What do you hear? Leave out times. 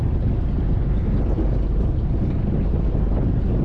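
Steady low rumble of wind on the microphone aboard a boat at sea, with the wash of the sea beneath it.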